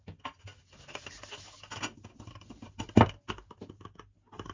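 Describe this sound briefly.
Dough being pressed, slapped and rolled out on a tabletop with hands and a wooden rolling pin: irregular knocks and taps with scraping and rubbing between them.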